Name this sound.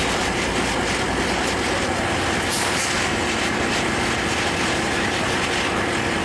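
siren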